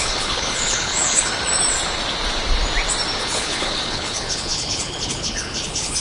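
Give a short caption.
Forest ambience: a steady high insect drone with scattered short bird chirps and a few longer, lower calls from further off.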